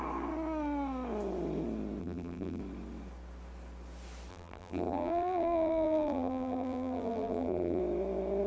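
Cat yowling in long, drawn-out calls. One rises and then falls away over about two and a half seconds; after a pause with a short breathy hiss, a longer wavering yowl starts about four and a half seconds in and dips twice before breaking off near the end.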